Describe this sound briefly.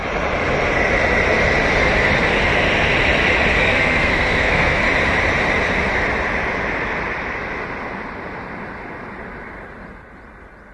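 Two Tokaido Shinkansen high-speed trains passing on an elevated viaduct, one after the other.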